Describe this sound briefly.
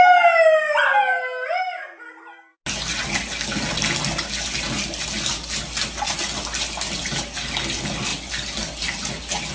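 A man and a small curly-coated brown dog howling together, a string of long falling howls one after another.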